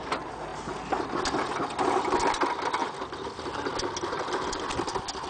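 Small riding lawn mower being pushed along concrete with its drive belt thrown: a steady, busy rattling clatter from the wheels rolling and the loose belt dragging on the drivetrain, building up about half a second in as it starts moving.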